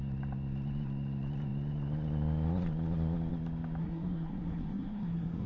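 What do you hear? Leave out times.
Motorcycle engine running steadily at cruising speed.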